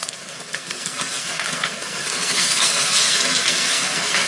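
Oil sizzling and crackling in a frying pan around a whole fish being pan-fried, with a hiss that grows louder in the second half.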